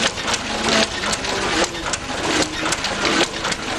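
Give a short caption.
Foot-treadled tweed loom running.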